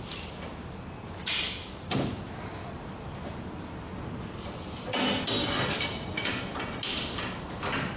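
Metal clinks and knocks as a bar is worked against a differential side bearing adjuster to turn it: two separate knocks about one and a half seconds in, then a quick run of clinks, some with a short ringing tone, in the second half.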